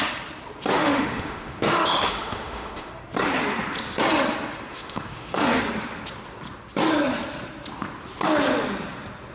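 Tennis ball struck by rackets and bouncing on a hard indoor court during a baseline rally. About eight sharp pops come roughly a second apart, each echoing on in the large hall.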